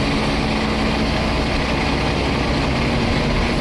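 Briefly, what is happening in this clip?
Scania N94UD double-decker bus's 9-litre five-cylinder diesel running steadily, heard from inside the lower deck with a low engine drone and cabin rumble.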